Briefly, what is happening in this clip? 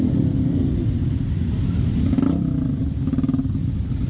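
A dense stream of motorcycles riding past, many engines running at once and revving up and down.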